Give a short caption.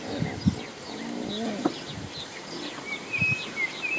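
Wild birds calling: scattered low calls and higher gliding notes.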